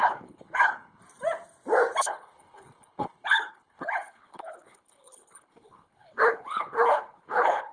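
A dog barking: about a dozen short barks in quick bunches, with a pause of about two seconds in the middle.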